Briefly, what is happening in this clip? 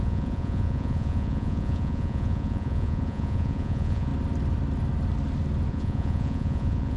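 Sailboat's auxiliary engine running at a steady speed while the boat motors along, a constant low hum that does not change in pitch.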